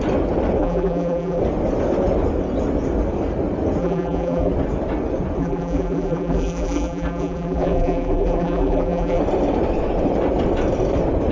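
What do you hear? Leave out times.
White Pass & Yukon Route narrow-gauge passenger train rolling along its track toward Skagway, heard from an open car platform.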